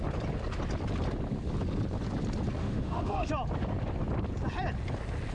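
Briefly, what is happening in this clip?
Heavy wind buffeting on a camera microphone mounted on a downhill mountain bike at speed, over the rumble and rattle of the bike on a rough dirt trail.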